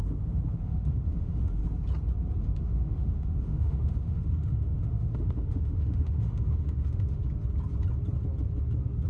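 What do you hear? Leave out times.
Steady low rumble of engine and airflow noise inside the cabin of an Airbus A319 airliner.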